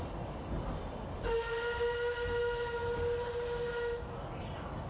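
Steam locomotive's whistle on the Western River Railroad: one long, steady blast of nearly three seconds, starting about a second in. Under it runs the steady rumble of the moving train.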